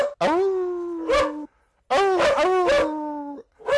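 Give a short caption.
Coyotes howling and yipping.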